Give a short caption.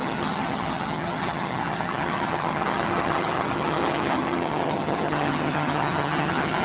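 Steady road traffic noise from cars passing close by on the roadway.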